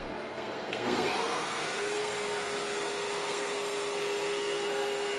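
Router in a Bosch RA1171 benchtop router table, fitted with a Whiteside spiral straight bit, switched on about half a second in: its whine glides up as it spins to full speed, then holds steady at a high rpm with no wood being cut yet. A shop vacuum on the table's dust port runs with it.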